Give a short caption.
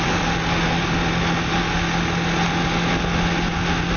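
Motorcycle riding in traffic: the engine runs with wind and road noise over the microphone, holding a steady hum for a stretch.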